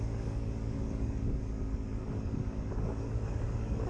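Motorbike engine running steadily at cruising speed, its note holding level, with wind noise on the microphone.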